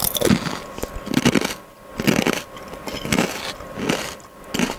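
Close-miked chewing of crunchy potato chips, with a soft crunch about once a second.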